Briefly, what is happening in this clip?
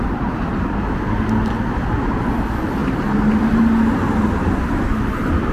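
City street traffic: cars going by on the road with a steady low rumble, swelling a few times as vehicles pass.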